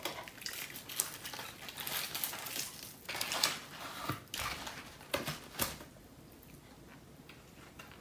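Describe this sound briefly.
Crispy skin of a whole deep-fried chicken crackling as it is torn apart by hand, with the paper liner of the box crinkling.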